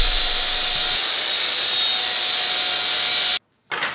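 Makita cordless sliding miter saw running with a high whine, its blade cutting a shallow depth-stopped groove into plywood, heavier in the first second. It cuts off suddenly about three and a half seconds in, followed near the end by a short sound that starts sharply and fades.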